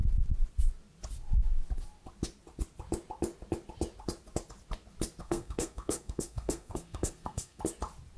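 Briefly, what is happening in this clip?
ASMR hand sounds made right at a stereo microphone.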